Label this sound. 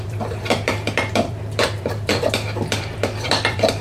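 spoon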